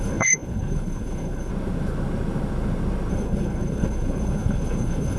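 Steady engine and road rumble inside a car's cabin as it moves off, with a brief high beep about half a second in.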